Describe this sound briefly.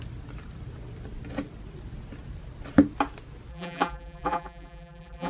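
Fingers squishing and pressing pink butter slime in a plastic tub, giving irregular small pops and crackles, the sizzles of an airy, fluffy slime.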